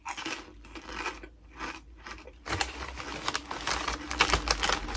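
Crunching on a potato chip, then from about two and a half seconds in the louder, dense crackle of a Lay's potato chip bag crinkling as a hand rummages inside it.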